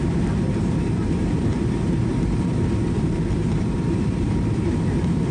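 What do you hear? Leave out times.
Steady cabin noise inside a Boeing 737-800 descending on approach: a deep, even rumble of engine and airflow noise, with a thin steady whine above it.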